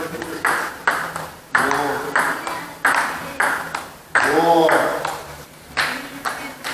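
Table tennis rally: the ball clicks sharply off the paddles and the table in an uneven series of quick hits, with a man's voice now and then.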